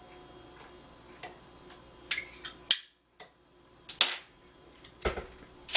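Scattered clinks and knocks of a measuring cup and utensil against a stand mixer's steel bowl as butter is added to cream cheese, about six separate strikes with one duller, deeper thump a little past the middle.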